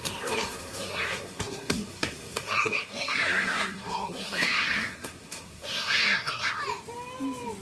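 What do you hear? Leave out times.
Children playing, shouting and squealing in high voices.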